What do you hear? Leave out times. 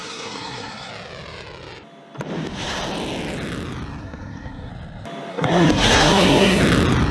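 Missile rocket motors firing at launch, in several separate clips cut together. Each is a loud rushing noise with a sweeping, falling tone as the missile climbs away.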